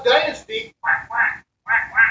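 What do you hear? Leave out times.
Imitation duck quacking: after a short voice-like burst, two pairs of quacks.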